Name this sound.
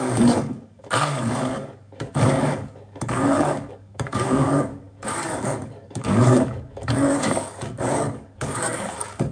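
hand blender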